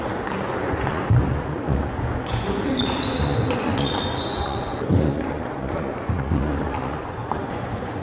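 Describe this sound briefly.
A table tennis ball clicking against rackets and the table during a rally, with the hall's background of other games and voices.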